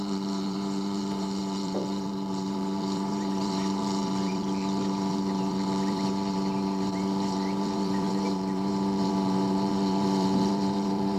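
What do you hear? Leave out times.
A steady drone of several held tones at once, even in level throughout. A few faint clicks sound over it.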